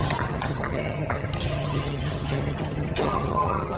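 A volleyball bouncing a few times on a hardwood gym floor, with scattered footsteps and faint voices in the hall.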